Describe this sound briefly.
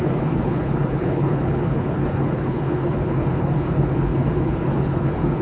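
Steady, unchanging low drone of a moving vehicle, with a strong low hum running under it.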